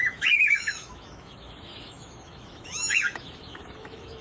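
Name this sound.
warbler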